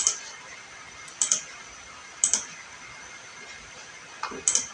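A handful of faint computer mouse clicks, some in quick pairs, over near silence.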